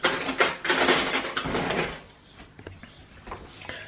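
Cutlery drawer being rummaged for a fork: metal cutlery clattering and rustling for about two seconds, then a few light clicks.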